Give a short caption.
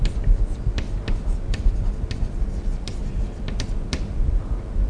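Chalk writing on a chalkboard: a string of irregular short taps and scratches as the chalk strikes and drags across the board, word by word.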